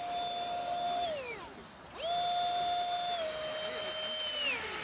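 Electric ducted fan of an RC F-35C model jet whining under throttle: it spools up and holds, winds down about two seconds in, then spools up again and holds before easing off near the end.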